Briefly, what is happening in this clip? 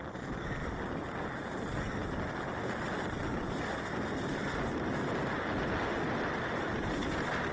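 Wind buffeting the microphone of a skier-worn camera, mixed with cross-country skis sliding on packed snow.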